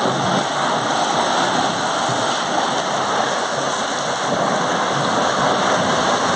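A hose jet of water spraying onto an elephant's back and splashing into the bathing tank around it: a steady, even rush of spattering water, like heavy rain.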